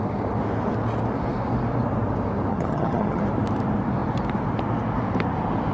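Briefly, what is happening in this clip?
Steady outdoor city ambience: a low, even rumble of traffic with a faint engine hum in it, and a few faint high ticks scattered through.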